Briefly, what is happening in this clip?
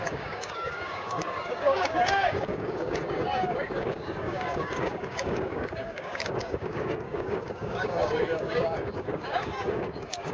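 Voices of spectators talking over a steady background of crowd noise, with a few sharp clicks.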